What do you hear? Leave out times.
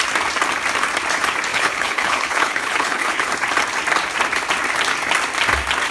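Audience applauding steadily in a room after a tango dance.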